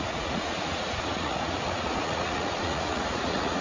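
Ocean surf breaking and washing onto the beach close by, a steady rushing noise.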